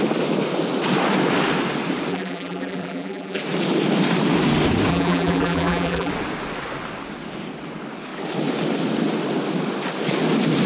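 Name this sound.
waves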